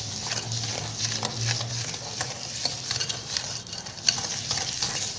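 Butter and powdered sugar being mixed by hand in a glass bowl: soft, irregular scraping and squishing with small clicks against the glass.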